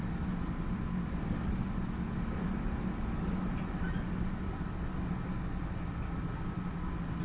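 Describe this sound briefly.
Running noise inside a JR 311 series electric train's motor car at speed: a steady rumble of wheels on rail with a low hum from its DC traction motors and gearing, holding an even speed.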